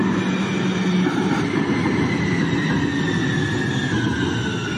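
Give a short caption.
MAX light-rail train pulling into an underground station platform, running loud and steady with a whine that slowly falls in pitch as it comes in.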